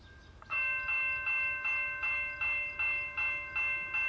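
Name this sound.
train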